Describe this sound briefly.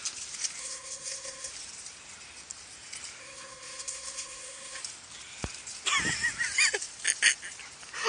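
Dogs playing rough on a leaf-covered lawn: crackly rustling and scuffling of paws through dry leaves and grass.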